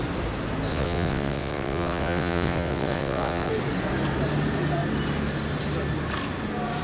Ville Nouvelle, Tunis, Tunesien - tunis, avenue de carthage, traffic and eurasian swifts
Standing on the corner of the street in the evening. Passing by some trams and other traffic - all over in the air the sound of the birds flying low shortly before an upcoming thunderstorm.
international city scapes - social ambiences and topographic field recordings
Tunis, Tunisia, 5 May 2012